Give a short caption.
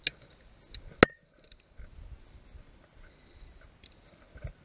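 Sharp metallic clicks and knocks from a shotgun being handled.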